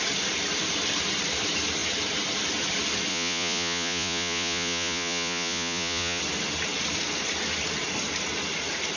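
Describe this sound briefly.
Shower spray running steadily in a tiled shower, splashing on an arm.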